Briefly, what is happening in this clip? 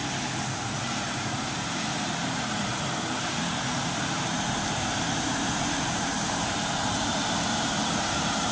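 Vertical flat-glass washing machine running: a steady, even mechanical rush with a faint low hum underneath.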